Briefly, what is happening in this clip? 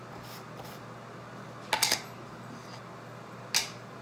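Jars, a bottle and a small glass dish handled and set down on a bathroom countertop: about a dozen sharp knocks and clicks at uneven intervals, over a steady low hum.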